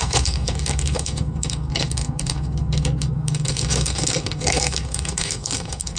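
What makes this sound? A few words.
plastic packaging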